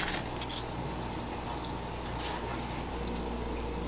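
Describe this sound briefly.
Steady hum and hiss of kitchen equipment.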